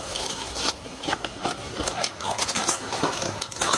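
Close-miked chewing of soft steamed pork skin: wet mouth smacks and clicks, several a second.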